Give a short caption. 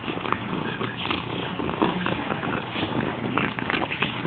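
Domestic cat purring steadily, with small wet clicks of chewing as it eats ham from a person's fingers.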